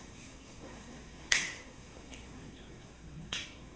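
Two sharp clicks, the first about one and a half seconds in and the second about two seconds later, over quiet room tone.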